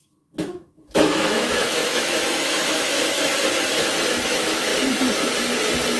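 Countertop electric blender switched on about a second in, starting suddenly and then running steadily. It is grinding a spice paste of chillies, shallots, garlic, ginger and candlenuts with a little water and oil.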